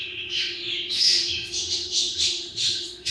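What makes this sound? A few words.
parrot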